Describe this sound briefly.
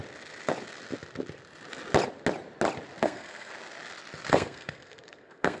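Distant aerial fireworks going off: a dozen or more sharp bangs at irregular intervals, some in quick pairs, over a steady background hiss.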